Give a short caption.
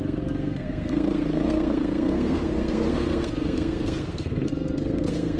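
Dual-sport motorcycle engine running on a trail ride, its pitch rising and dropping several times as the throttle is worked.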